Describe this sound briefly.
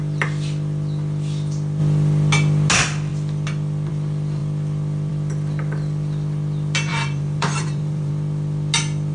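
Kitchen knife knocking on a cutting board as bird's eye chilies are smashed with the flat of the blade and chopped: scattered sharp knocks.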